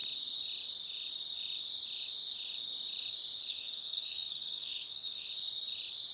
Unnamed Road, Haru, Kikuchi, Kumamoto, Japan - Mt. Aso Autumn Crickets
Autumn crickets heard while camping in a forrest.
熊本県, 日本